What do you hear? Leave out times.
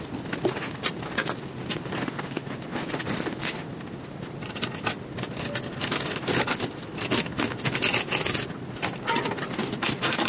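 A new bicycle chain being threaded by hand through a mountain bike's rear derailleur and over the cassette.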